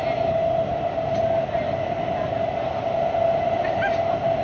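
Singapore train carriage in motion: a steady rumble and rush of running noise with a constant mid-pitched hum throughout.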